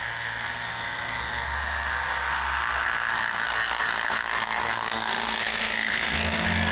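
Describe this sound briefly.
Small electric oil-extraction pump running steadily as it sucks engine oil up through the dipstick tube.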